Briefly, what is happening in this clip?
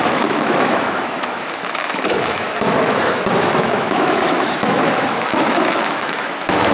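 Fireworks display: loud, continuous crackling with many sharp bangs following one another without a break.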